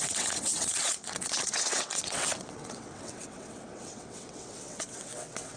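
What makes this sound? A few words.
foil wrapper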